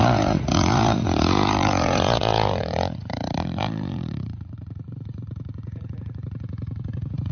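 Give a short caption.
Small four-stroke pit bike engines revving hard on a steep dirt hill climb, the revs rising and falling with the throttle.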